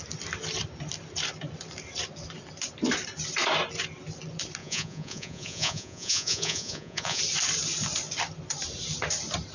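Pink slime being squeezed and kneaded by hand: faint wet squishes with irregular small clicks and pops, the loudest squish about three and a half seconds in.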